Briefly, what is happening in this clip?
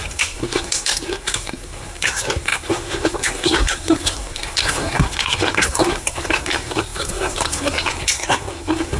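Close-miked eating sounds: chewing and biting into meat and fufu with vegetable soup, with many irregular sharp wet mouth clicks and small crunches.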